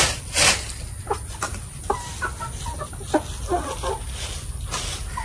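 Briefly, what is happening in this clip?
Chickens clucking softly as they feed.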